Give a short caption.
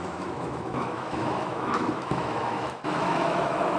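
Hand-held immersion (stick) blender running in a tall glass, puréeing burger and French fries in water into a thick mush.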